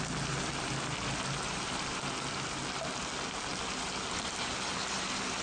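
Keema (minced mutton) frying in oil in a pan, sizzling steadily with small crackles, with fresh-cut potato chunks just added to it.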